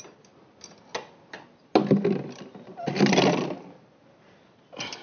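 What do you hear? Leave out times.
Metal hand tools and engine parts clinking and knocking now and then as a motorcycle engine is put back together.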